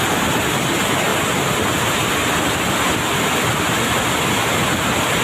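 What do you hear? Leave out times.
Steady, loud din of textile mill machinery running, an even hiss-like roar without separate beats.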